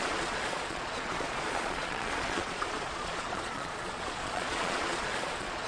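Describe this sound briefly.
Small waves washing onto a shingle beach.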